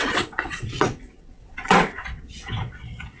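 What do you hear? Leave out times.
Trading card boxes and hard plastic graded-card slabs being handled on a table: scattered light clicks, taps and knocks.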